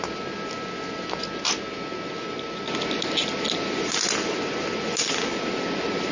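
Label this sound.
sandblaster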